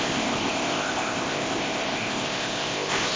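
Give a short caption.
Heavy drilling machine cutting into a steel housing with a large core cutter.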